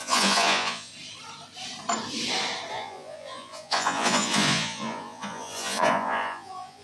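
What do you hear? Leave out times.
Plastic clunks and clicks of a Technics 630T cassette deck's cassette door being opened and a cassette being handled and slotted in.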